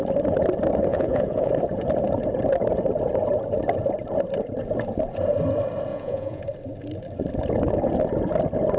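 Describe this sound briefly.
Scuba diver breathing through a regulator underwater.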